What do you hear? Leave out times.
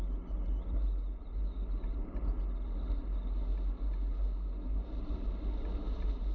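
Wind buffeting the camera's microphone as the e-bike rides along at speed: a steady, loud low rumble.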